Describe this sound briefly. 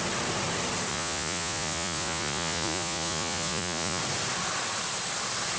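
Tammermatic UltraLux rollover car wash in its brush stage: the rotating wash brushes sweep over a car while water sprays, making a loud, steady rushing hiss.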